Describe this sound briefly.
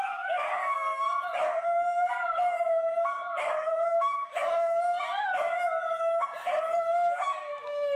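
Dog whining and howling nonstop in excited greeting, a long run of high cries that rise and fall.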